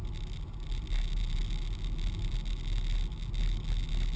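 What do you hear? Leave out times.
Steady low rumble of a car's engine and tyres on the road, heard from inside the cabin while driving.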